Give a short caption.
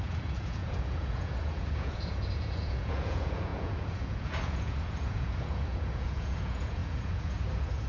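Freight train of Norfolk Southern covered hopper cars rolling past, a steady rumble of steel wheels on rail.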